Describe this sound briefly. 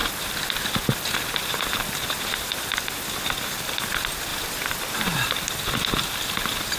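Canyon Nerve mountain bike rattling down a rough descent: irregular sharp clicks and knocks as it jolts over stones and roots, over faint steady rolling noise.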